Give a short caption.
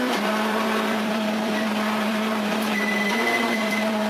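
Citroën C2 R2 Max rally car's 1.6-litre four-cylinder engine heard from inside the cabin, driven hard at high revs. The pitch holds high, with a few brief drops at quick gear changes.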